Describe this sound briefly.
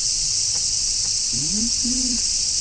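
Steady, shrill drone of cicadas.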